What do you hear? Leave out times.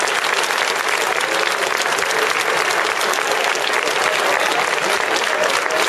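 A large crowd applauding steadily, many hands clapping at once, with voices mixed in.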